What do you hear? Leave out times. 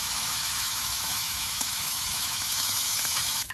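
Portable gas-canister camp stove hissing under a small pot of boiling water, turning crackly and bubbly.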